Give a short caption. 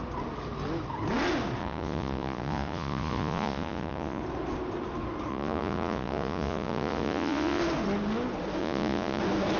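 Several competition cars' engines revving up and down as they drift, with tyres squealing and skidding.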